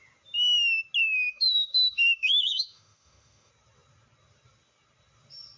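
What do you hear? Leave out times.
Oriental magpie-robin singing.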